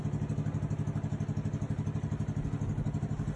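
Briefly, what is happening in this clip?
Boat engine running steadily at cruising speed, an even low drone that does not change pitch.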